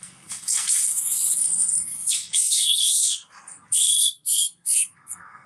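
Young long-tailed macaque screaming: a long run of high-pitched squeals lasting about three seconds, then three short cries about three and a half to four and a half seconds in.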